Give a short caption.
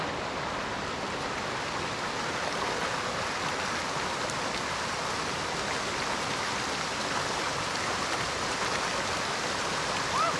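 River water rushing steadily.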